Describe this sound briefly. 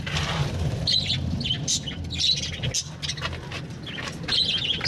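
Budgerigars chirping.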